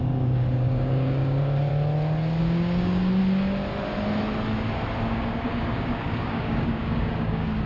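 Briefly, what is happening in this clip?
Racing sidecar outfit's engine under power on a circuit, heard from a camera on its front fairing.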